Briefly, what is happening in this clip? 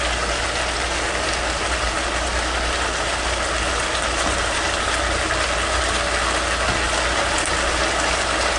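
Stir-fry vegetables and noodles sizzling steadily in a hot frying pan.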